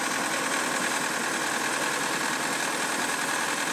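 Inline four-cylinder 3.0-litre boat engine idling steadily with the engine cover off. It is being run to draw fuel stabiliser through the carburettor while the boat is winterised.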